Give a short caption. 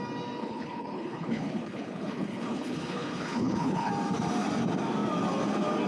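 Ueno-Tokyo Line commuter rapid electric train running through a station at speed without stopping.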